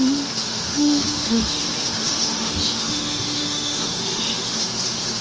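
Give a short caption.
Aquarium aeration bubbling and fizzing steadily as fine air bubbles stream up through the tank water.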